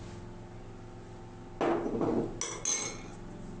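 Kitchenware knocking: a glass bowl and metal spoon against a metal sieve. One sharp knock comes about two seconds in, followed by a few lighter, ringing clinks.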